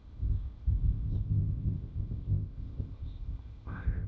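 Wind buffeting the microphone: a low, uneven rumble that builds about half a second in and keeps on gusting.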